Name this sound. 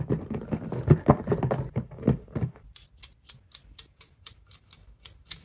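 scissors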